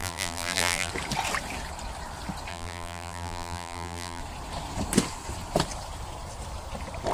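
Water trickling and lightly splashing as a carp is handled between a fish transport tank and a tub of water, with a few brief sharp splashes or knocks in the first second and a half and again about five and seven seconds in.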